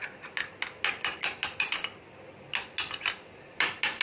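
A metal spoon clinking and tapping against a glass bowl while stirring a thick mayonnaise dip. The taps come quickly and irregularly, in short flurries.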